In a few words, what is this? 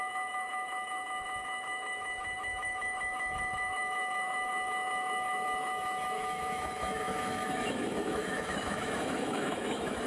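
level crossing bell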